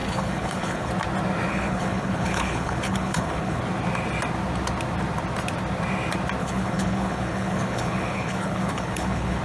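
Small scattered clicks and taps of a Samsung 8 GB laptop memory module (SO-DIMM) being worked back into its slot, with a sharper click about three seconds in and a loud snap near the end as it seats.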